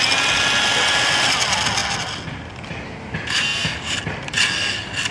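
Toy RC buggy's electric drive motor and gearbox whirring as the wheels spin freely in the air. It runs for about two and a half seconds and winds down, then comes two shorter bursts.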